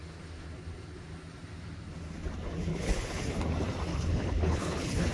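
Boat motor running steadily under way, a low hum, with wind buffeting the microphone and water noise that grow louder about two and a half seconds in.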